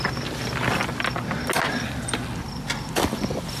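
Footsteps and scattered sharp clicks as someone walks across a yard, the loudest a single sharp click a little under two seconds in. Under them, a high-pitched chirping repeats in short, even pulses throughout.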